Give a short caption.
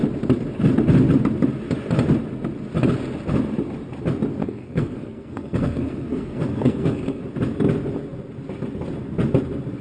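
Many fireworks going off at once: a continuous, dense crackle and rumble of overlapping bangs.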